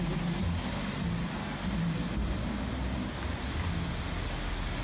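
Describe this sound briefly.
Mercedes-Benz Citaro city buses passing on a wet street.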